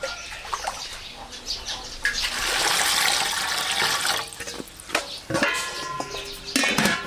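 Water poured from a metal bowl into a large aluminium stockpot: a steady splash and gurgle for about two seconds in the middle, after a few light clanks of the bowl.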